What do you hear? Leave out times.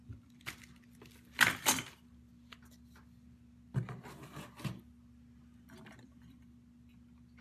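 Supplies and their packaging being handled and packed into a cardboard box: scattered rustles, scrapes and knocks.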